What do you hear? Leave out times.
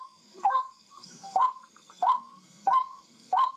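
Barred rail (tikling) calling.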